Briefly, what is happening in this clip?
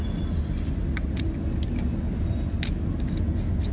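Machined aluminium air rifle valve and tube parts clicking and scraping lightly as they are handled and fitted together by hand: scattered small metallic clicks over a steady low hum.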